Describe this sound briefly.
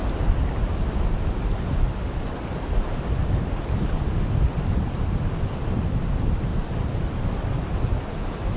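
Shallow mountain stream flowing over stones and rocks: a steady rush of running water.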